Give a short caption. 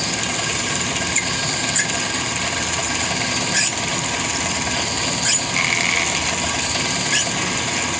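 Hardinge DV-59 lathe running with flood coolant pouring while a twist drill bores into grade 5 titanium bar, a steady cutting and splashing noise with a few short, sharp squeaks from the drill at irregular intervals.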